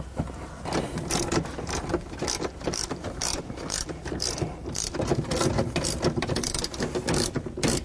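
Hand ratchet with an 8 mm socket clicking in repeated runs of quick, sharp ratchet clicks as it backs out the small screws holding the lower shifter boot.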